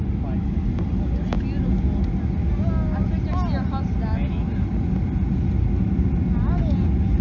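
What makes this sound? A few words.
airliner cabin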